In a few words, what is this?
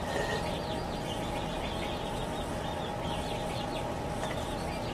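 pencil marking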